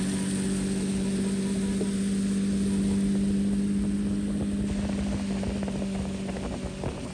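Lamborghini Aventador's V12 cruising at a steady, even note over the hiss of tyres on a rain-soaked road, with a few sharp pops near the end.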